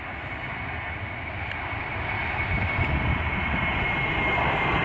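Boeing 737-700's CFM56-7B turbofans at takeoff thrust during the takeoff roll. The engine noise grows steadily louder as the jet comes closer, with a thin fan whine over a broad rushing roar.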